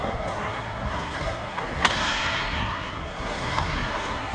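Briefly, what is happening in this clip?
Ice skate blades scraping and carving across the rink ice, heard up close from a helmet-mounted camera.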